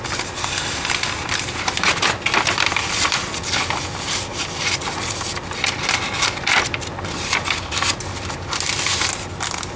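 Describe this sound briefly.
Paper rustling as the pages of a handmade junk journal are turned by hand and its stiff paper tags, cards and envelopes are slid out and handled: irregular crisp rustles, a few louder than the rest.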